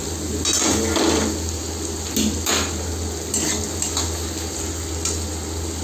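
A spatula scraping and knocking irregularly against a metal kadai as rice, onion paste and garlic paste are stir-fried in mustard oil and ghee, with a steady sizzle of frying underneath.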